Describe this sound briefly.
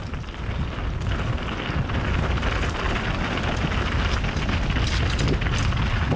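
Enduro mountain bike riding a wet, rocky trail: tyres rolling over rock and dirt with knocks and rattles from the bike, under heavy wind rumble on the action camera's microphone.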